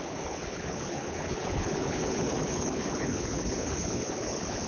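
Surf breaking on a sandy beach: a steady rush of waves that grows a little louder about one and a half seconds in, with a steady high hiss above it.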